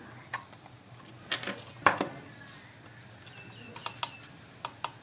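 Scattered sharp clicks and knocks as a 3.5 mm audio plug and a small metal-cased module are handled and connected by hand. There are about eight of them, the loudest about one and a half seconds in.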